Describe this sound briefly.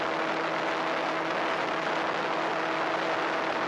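Onboard sound of an FPV Raptor radio-controlled plane in flight. Its electric pusher motor and propeller hum at one steady pitch under a loud, even rush of wind on the camera microphone.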